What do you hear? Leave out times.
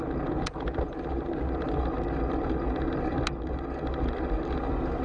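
Steady wind and road noise from a GoPro on a moving bicycle.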